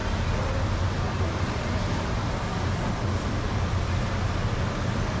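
Steady low hum under an even rush of background noise, with no distinct knife strokes.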